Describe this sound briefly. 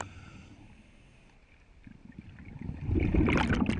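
Scuba diver breathing through a regulator underwater.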